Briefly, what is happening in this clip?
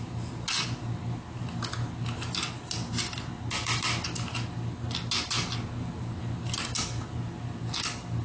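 Small clicks and taps of a hard plastic Minions Happy Meal toy van being handled and its hinged side panel flipped open.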